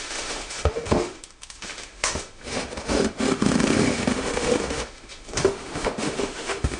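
Scissor blade drawn along the packing tape of a cardboard shipping box, slitting it open: scraping and ripping in stretches, with two short pauses.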